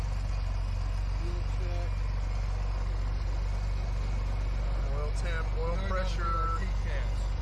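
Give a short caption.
Cessna 175's piston engine running steadily at low power on the ground, heard from inside the cockpit with the propeller turning. It is an engine run made to bring out an oil leak.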